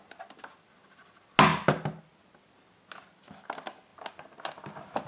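Knocks and clicks from a closed rubber-keyboard ZX Spectrum's plastic case being handled and moved on a wooden table, with a heavier thump about one and a half seconds in and a run of lighter knocks after it.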